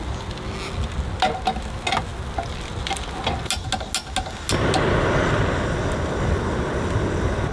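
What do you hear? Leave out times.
A snowline gas camping stove being lit: a quick run of sharp igniter clicks.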